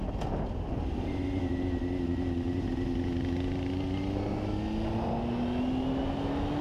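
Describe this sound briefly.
Honda CB600F Hornet's inline-four engine accelerating through the gears: its pitch climbs.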